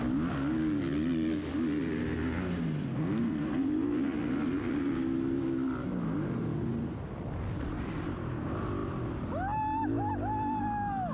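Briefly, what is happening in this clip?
Motocross bikes racing, their engines revving up and dropping off again and again through gear changes as they pass.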